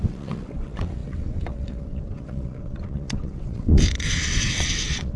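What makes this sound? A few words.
fishing reel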